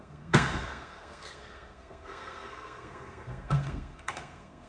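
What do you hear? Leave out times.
Interior doors being handled in an empty, echoing apartment.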